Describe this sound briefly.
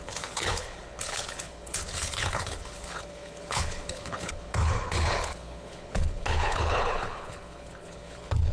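Kitchen knife chopping through a tautog's head and bones on a wooden cutting board: repeated knocks of the blade against the board, with several longer crunching stretches as it cuts through bone.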